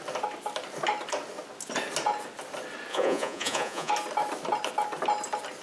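Irregular light clicks and metallic taps as a mini lathe's chuck is turned by hand, driving a 1/8-inch BSP tap into a plastic part.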